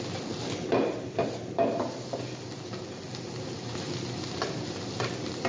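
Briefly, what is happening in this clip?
Egg fried rice sizzling in a pan over a gas flame while a slotted metal spatula scrapes and turns it against the pan, in bursts of quick strokes.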